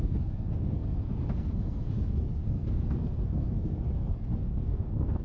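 Heavy wind buffeting on a helmet-mounted camera's microphone as a windsurfer sails at speed, a loud steady low rumble, with water rushing and hissing beneath the board.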